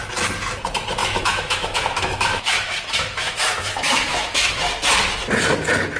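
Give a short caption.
Hand plane shaving a long strip of wood, stroke after stroke, in runs broken by short pauses.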